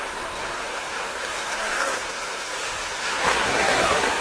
Kıran Mahallesi, Menteşe/Muğla, Turkey - Waves
Karya Beach Camp, night time, sounds of waves